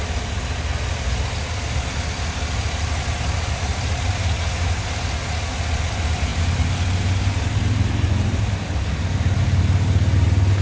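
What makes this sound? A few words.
truck engine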